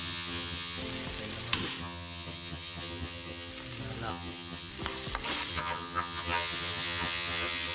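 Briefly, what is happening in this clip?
Spring onion and seasonings sizzling in hot cooking oil in a pan, with a utensil clicking against the pan now and then.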